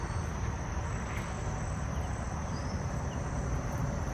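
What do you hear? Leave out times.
Insects trilling steadily in one high, unbroken note over a low, steady rumble.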